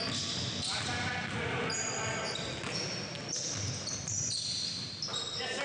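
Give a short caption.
Live indoor basketball game: a basketball dribbled on the gym floor with repeated sharp bounces, sneakers squeaking, and players calling out without clear words, all echoing in a large gymnasium.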